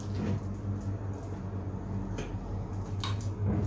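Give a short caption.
A spoon spreading and smoothing mashed potato over minced meat in a baking dish: soft scraping and squishing.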